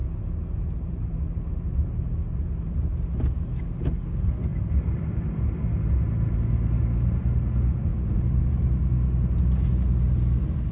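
Steady low rumble of a truck heard from inside its cab, growing a little louder about halfway through.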